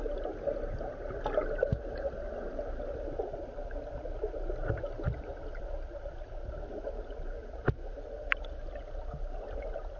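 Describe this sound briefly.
River water heard underwater by a submerged camera: a steady, muffled rumble and gurgle of the current, with scattered small clicks.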